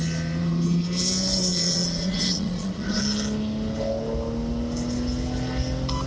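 BMW 330i ZHP's 3.0-litre inline-six heard from inside the cabin, pulling steadily under throttle out of a corner, its note rising slowly as the revs climb. Short bursts of hiss come and go over the engine note.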